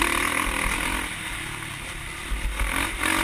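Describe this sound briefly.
Motocross bike engine recorded from an onboard camera, revving up and easing off again and again as it is ridden hard over the dirt track, with a constant low rumble and some rattling over the bumps.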